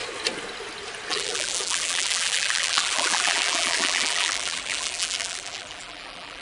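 One-piece ceramic toilet flushing with its tank lid off. A couple of clicks come as the push-button flush valve is pressed, then water rushes into the bowl, building to a peak midway and easing off toward the end.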